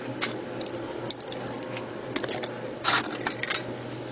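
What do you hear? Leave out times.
Light metallic clinks and taps as steel brake parts and hand tools are handled and set down, with a few louder knocks.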